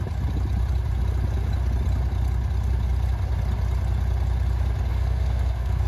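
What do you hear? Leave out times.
Maule M5's Lycoming piston aircraft engine and propeller running on the ground at low power.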